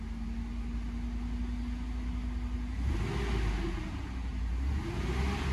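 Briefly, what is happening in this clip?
2004 Chevy Tahoe's 5.3L LM7 V8 running at a steady idle.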